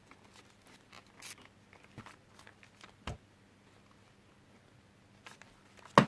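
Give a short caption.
Plastic body of a Nikon SB-900 flashgun being handled.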